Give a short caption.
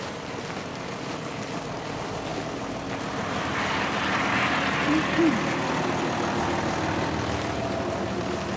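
Street traffic on a snowy road: cars driving past.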